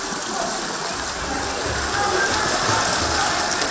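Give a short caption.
Swimmers diving in and splashing as they race in a pool, a steady wash of water noise, with children's voices in the background.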